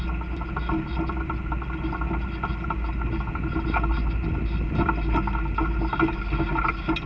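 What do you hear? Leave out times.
Four-wheel-drive vehicle crawling over a rocky dirt trail.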